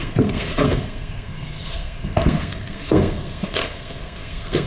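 Bubble wrap and plastic packaging rustling and crinkling in short, irregular bursts as hands handle and unwrap a voltage stabilizer, with one louder bump about three seconds in.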